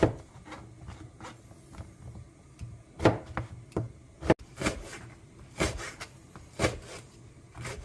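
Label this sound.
kitchen knife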